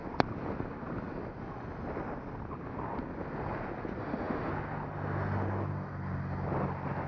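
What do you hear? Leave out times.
Wind rushing over the microphone of a moving bicycle.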